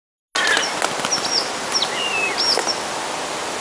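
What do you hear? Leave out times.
Songbirds chirping and trilling in quiet riverside ambience.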